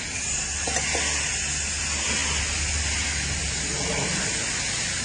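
A steady, even hiss with no rhythm that holds at a constant level.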